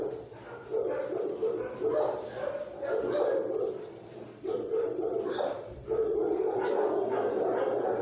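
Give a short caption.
Dogs barking and yipping steadily in an animal-shelter kennel, with a couple of short lulls.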